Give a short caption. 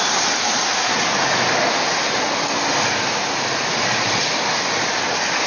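12301 Howrah–New Delhi Rajdhani Express passing through a station at high speed without stopping.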